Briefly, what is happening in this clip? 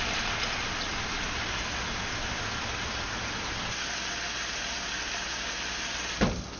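A low outdoor rumble with a few short bird calls.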